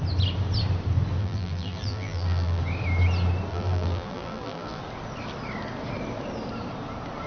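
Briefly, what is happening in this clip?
Outdoor birdsong.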